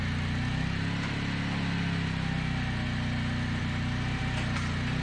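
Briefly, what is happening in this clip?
Honda 3813 riding lawn mower's engine running steadily, its pitch rising and falling a little as the mower is driven, the machine running again after repairs on a mower bought not running.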